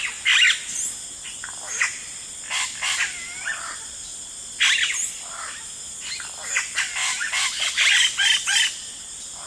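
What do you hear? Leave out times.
Rainforest ambience: birds chirping over a steady, high insect drone.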